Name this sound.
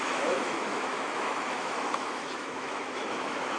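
waves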